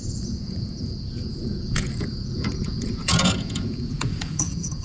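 Insects trilling steadily in one high, unbroken note, over a low steady background rumble. Scattered light clicks and a louder brief rustle about three seconds in come from handling a freshly caught crappie and its hook.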